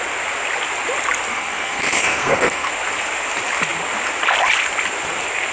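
Steady rush of a river flowing, with water splashing close by twice, about one and a half seconds in and again about four seconds in, as a person moves and surfaces in the water.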